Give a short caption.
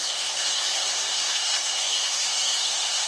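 Sawmill band saw running and cutting lengthwise through a large log: a loud, steady hiss and whine.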